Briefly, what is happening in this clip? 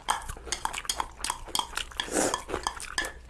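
Close-up eating sounds of spicy bibim noodles (wheat somyeon and Chinese glass noodles) being slurped and chewed, with a handful of short loud slurps.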